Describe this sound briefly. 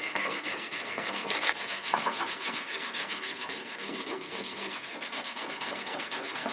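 Bare die-cast metal model car body being rubbed rapidly back and forth by hand with a small abrasive pad or cloth.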